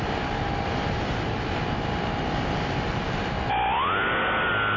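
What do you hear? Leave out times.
Bixler 3 foam RC plane's electric motor and propeller whining steadily in flight, with wind rush, heard close up from on board.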